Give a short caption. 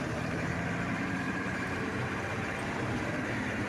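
Case 1594 tractor's diesel engine running as it is driven, heard from inside the cab.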